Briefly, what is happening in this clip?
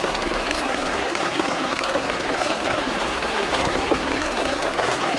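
Small mountain stream running steadily over rocks, an even babble of water with faint scattered ticks.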